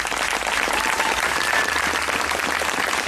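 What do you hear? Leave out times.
Audience applauding.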